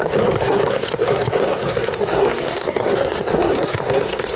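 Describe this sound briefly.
Aerial fireworks display.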